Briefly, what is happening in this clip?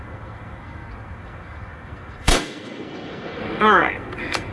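A single shot from a Type 99 Arisaka bolt-action sniper rifle chambered in 7.7x58mm Japanese.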